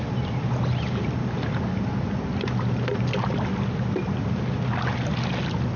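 Water splashing and sloshing as a caught fish is put into a wire fish basket in shallow pond water, with a few light knocks and a louder splash about five and a half seconds in. A steady low hum runs underneath.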